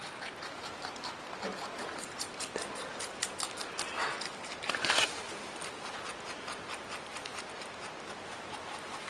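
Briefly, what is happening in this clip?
Pet rabbit chewing tomato and lettuce: faint, quick, crisp clicks of its teeth.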